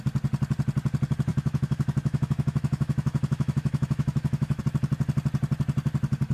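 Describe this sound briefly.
Motorcycle engine running at a steady speed with an even, rapid exhaust beat.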